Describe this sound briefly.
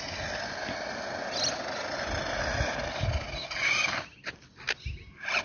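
A 1/18-scale RC truggy (HBX Hailstorm) driving on asphalt: the whine of its 380 brushed electric motor and gears over tyre noise, rising and falling in pitch with the throttle.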